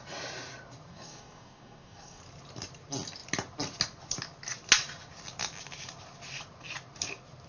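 Tabletop handling noises: a small plastic paint bottle picked up, its cap opened and set down on the table, heard as a run of short sharp clicks and taps in the second half after a faint rustle at the start.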